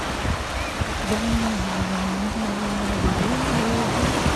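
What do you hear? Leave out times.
Sea surf washing onto the beach.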